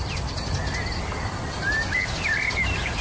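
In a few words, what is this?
human howl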